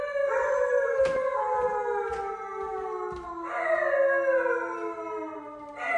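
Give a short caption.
Husky howling: a run of about six long howls, each sliding down in pitch, one after another.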